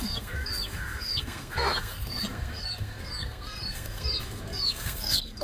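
Chicks peeping steadily, a string of high, falling peeps about two a second, while a hen clucks low among them, most often near the end.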